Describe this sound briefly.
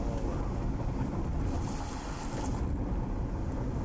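Steady low rumble of a car driving.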